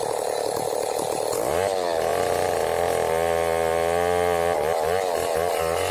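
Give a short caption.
Two-stroke gasoline chainsaw at full throttle, cutting deep into a large tree trunk.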